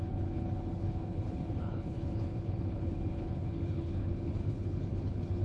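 Scania K400EB coach driving along, its engine and tyre noise heard from inside the passenger cabin as a steady low drone.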